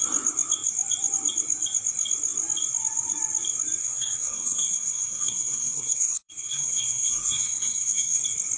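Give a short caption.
Night insects, crickets, chirring in a steady high trill.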